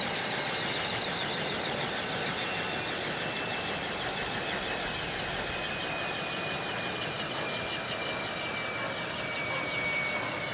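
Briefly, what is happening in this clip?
Sikorsky VH-60 Marine One helicopter's twin turboshaft engines whining as they wind down, the whine falling slowly in pitch while the main rotor slows after shutdown.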